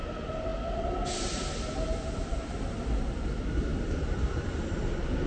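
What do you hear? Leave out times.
Seoul Subway Line 1 electric train approaching the platform, growing steadily louder.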